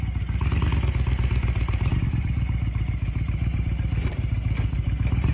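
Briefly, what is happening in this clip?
2005 Honda VTX 1300's V-twin engine running with newly fitted Cobra slash-cut slip-on exhausts.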